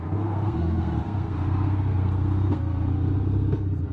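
Mitsubishi Lancer Evolution V's turbocharged four-cylinder engine running with a steady low rumble as the car rolls slowly at low speed, with a couple of light clicks about halfway through.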